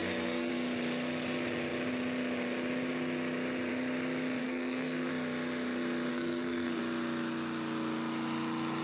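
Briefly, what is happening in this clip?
Chevrolet S-10 pro stock mini pulling truck's engine running at full throttle through open zoomie exhaust stacks while dragging the weight-transfer sled.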